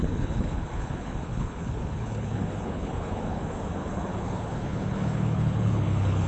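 A distant engine drone, swelling from about one and a half seconds in, loudest near the end and then easing off, over low wind rumble on the microphone.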